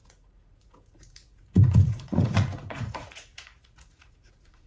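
Clear plastic food containers and plastic freezer bags being handled: faint clicks and crinkles, with a louder bout of plastic rustling and knocking about one and a half seconds in that lasts over a second.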